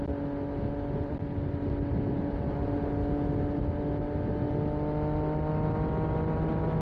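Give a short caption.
Yamaha XSR900's inline three-cylinder engine pulling at highway speed, its pitch climbing slowly as the bike accelerates, over steady wind and road rush.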